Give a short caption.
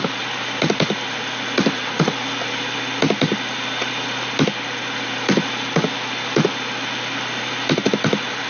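Computer keyboard being typed on.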